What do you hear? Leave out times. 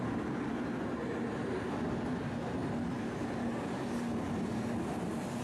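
N700-series Shinkansen train pulling out of the platform and gathering speed, the cars rolling past with a steady low hum over an even rushing noise.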